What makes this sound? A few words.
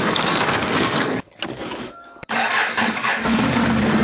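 ATV engine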